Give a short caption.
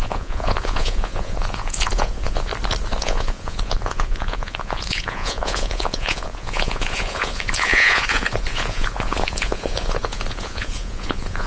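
Close-miked eating: a person biting into and chewing soft cream-filled sponge cakes, with many small irregular mouth clicks throughout.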